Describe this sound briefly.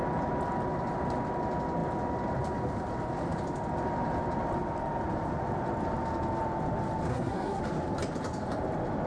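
Scania N94UB Omnidekka double-decker bus on the move, heard from inside the passenger saloon.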